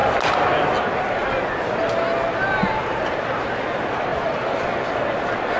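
Steady murmur of a ballpark crowd, with faint scattered voices and one sharp pop about half a second in.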